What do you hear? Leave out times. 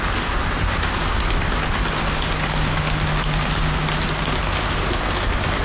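HO-scale model train of red KiHa 40 and KiHa 58 railcars running on sectional track: a steady rolling rumble with a low motor hum that comes and goes.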